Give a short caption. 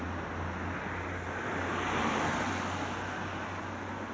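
Road traffic on wet asphalt.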